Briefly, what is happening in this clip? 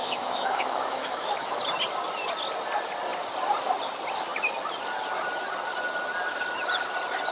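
Outdoor ambience of several small birds chirping and singing, with many short, scattered high calls over a faint steady hiss.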